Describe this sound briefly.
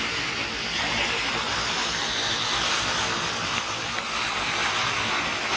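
Waterfall pouring down a rock face into a pool close by: a steady rushing of falling water and spray.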